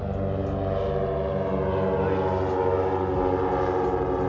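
A Britten-Norman Trislander flying overhead, its three piston engines and propellers droning steadily and growing slightly louder.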